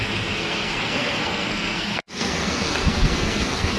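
Steady background hiss of room noise, without speech, broken by a sudden brief dropout a little over two seconds in, where the audio cuts between shots.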